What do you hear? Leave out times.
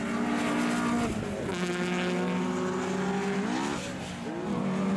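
Historic rallycross cars racing at full throttle, with several engines heard at once.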